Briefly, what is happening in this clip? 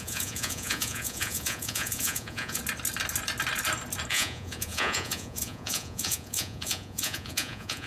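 Metal hardware and hand tools clinking: a wrench clicking against a nut and bolt on the steel mounting plate as they are worked loose and handled.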